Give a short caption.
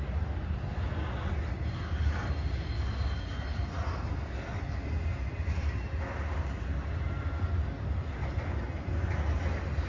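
Trailer-on-flatcar cars of an intermodal freight train rolling past close by, a steady rumble of steel wheels on the rails.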